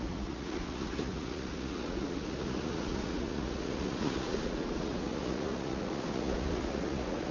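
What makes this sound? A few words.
ocean waves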